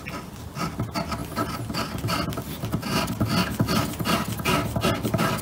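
A long metal assembly screw being turned by hand into a pre-drilled hole in a shelf panel: a faint, irregular scratching as the threads grind into the board and the fingers rub on the screw.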